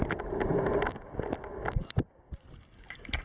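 Water splashing and sloshing close to the waterline as a capsized sea kayak is rolled back upright, with many sharp splashes and a short lull about halfway through.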